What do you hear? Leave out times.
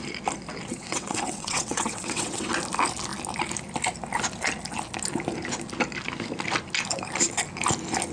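Close-miked eating sounds of a whole seared beef steak: the meat being pulled apart by hand and chewed wetly, as a dense run of short, sharp clicks and smacks.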